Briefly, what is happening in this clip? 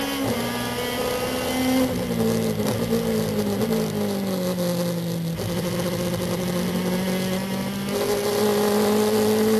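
Lexus IS-R race car's engine heard from inside the cockpit, running hard under load. Its pitch falls and rises several times as the car slows for corners and accelerates out of them.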